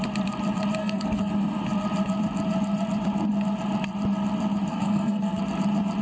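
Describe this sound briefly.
Riding noise of a bicycle recorded by a GoPro and sped up threefold: a steady hum with tyre and wind noise.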